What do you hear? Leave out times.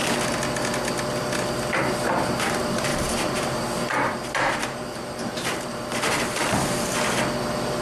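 Knocks, bumps and rattles of a Frigidaire 25,000 BTU wall air conditioner's metal chassis being tipped and lifted onto a wooden rolling dolly.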